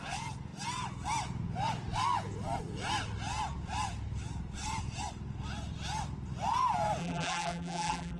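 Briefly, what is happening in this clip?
FPV quadcopter's brushless motors and propellers whining.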